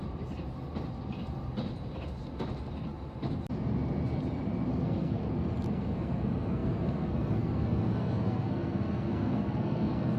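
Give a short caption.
KiHa 187 series diesel railcar running at speed, heard from inside the passenger cabin: the diesel engine runs steadily while the wheels click rhythmically over rail joints.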